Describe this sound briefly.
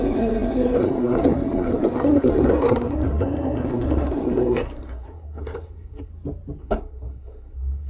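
Bench drill press motor running steadily while the bit bores through a wooden knife-handle scale.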